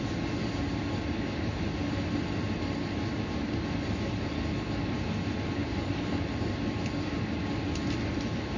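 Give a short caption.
KiHa 47 diesel railcar's engine idling steadily while the railcar stands at a station.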